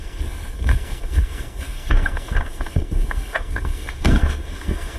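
Scotch-Brite flat mop pushed over ceramic floor tiles, with light clicks and two sharp knocks about two seconds apart as the mop head or pole bumps against something hard.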